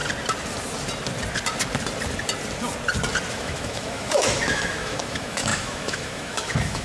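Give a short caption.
Sharp irregular clicks of rackets striking a shuttlecock during a badminton rally.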